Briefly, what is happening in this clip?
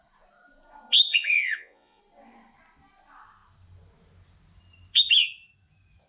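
Female red-whiskered bulbul calling.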